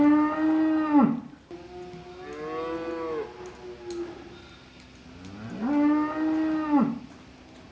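Cow mooing: three long moos, the second one quieter.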